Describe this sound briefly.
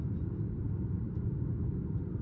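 Steady low rumble of a Boeing 737-800's CFM56 engines and the airflow around the fuselage, heard inside the passenger cabin during descent.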